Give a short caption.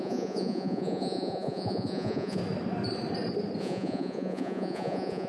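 Basketballs bouncing on a hardwood gym floor, with repeated sharp thuds, and sneakers squeaking in short high chirps over a steady echoing hall din.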